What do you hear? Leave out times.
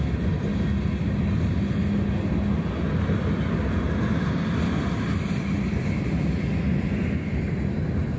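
Manifest freight train's cars rolling past at speed: a loud, steady rumble of steel wheels on the rails.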